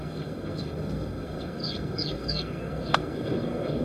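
Birds calling in short downward chirps. About three seconds in comes a single crisp click of a golf club striking the ball on a short chip shot.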